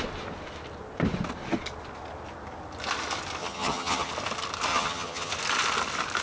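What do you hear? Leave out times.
Potting soil poured from a plastic nursery pot and spread into plastic seed-starting cell trays, a rustling, crackling pour that comes and goes.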